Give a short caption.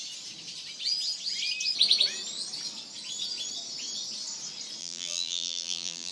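Several small captive finches, European goldfinches and canaries, chirping and singing over each other.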